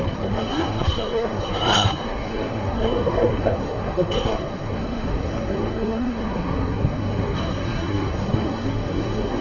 Tokyo, Taito district - sounds of the streets on the way to hotel
sounds of the streets in the evening. restaurants, water drops, phone conversations, push carts...